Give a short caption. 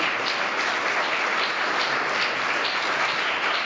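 A live audience applauding: many hands clapping together at a steady, even level, breaking out suddenly and never letting up.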